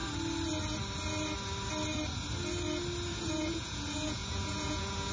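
High-speed micromotor carving handpiece running steadily with a cone-shaped abrasive stone, grinding feather lines into a wooden bird carving.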